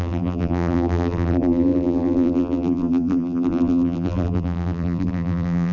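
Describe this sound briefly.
Motocross dirt bike engine running hard under changing throttle, its note dropping away briefly several times as the throttle is shut and picked up again. Heard close from a camera on the bike, with wind rush over the microphone.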